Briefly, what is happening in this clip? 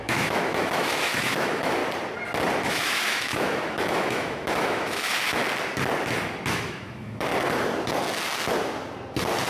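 Aerial fireworks going off in rapid succession: a near-continuous run of bangs and crackling bursts.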